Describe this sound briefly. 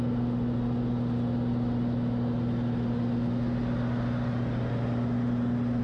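Gleaner combine running with a loud, steady low engine hum.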